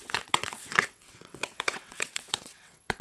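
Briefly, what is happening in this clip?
Fingers tapping and scratching fast on a soft plastic Sephora packet, crinkling its wrapper, in quick irregular clicks.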